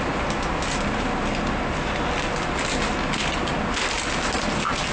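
Scissors snipping through a plastic mailer pouch, with light crinkling of the plastic and a few sharper snips about four seconds in.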